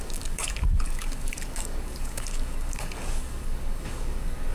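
A spoon stirring diced meat and vegetables in water inside a slow cooker crock: wet squelching and sloshing with light clicks of the spoon against the crock, and a dull bump about a second in.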